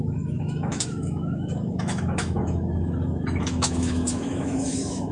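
Plastic cups of packaged drinking water being taken out of a cardboard box and handled: several sharp plastic clicks and crinkles, and a short hiss near the end, over a steady low hum.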